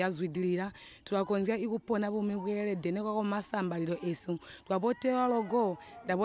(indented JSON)
{
  "title": "Sebungwe River Mouth, Binga, Zimbabwe - Now we will speak for ourselves...",
  "date": "2016-05-24 15:30:00",
  "description": "The day at Sebungwe River Mouth Primary School also saw the election of a new Association. Representatives from three of Zubo Trust’s Women’s projects were coming together for an induction on the importance of such an association delivered by members of the Ministry of Women Affairs, Binga office. The training concluded with the election of the new Association’s board. The participating women were from the Bbindawuko Cooperative, the Siachilaba Fish Market Association and the Tuligwasye Women. The new Association will now represent the women’s concerns on district level – meaning in an environment, which up to now was dominated by men.\nHere, a statement of the just elected chairlady of the new Association, Grace Mudimba member of the Tuligwasye Women.",
  "latitude": "-17.75",
  "longitude": "27.23",
  "altitude": "502",
  "timezone": "Africa/Harare"
}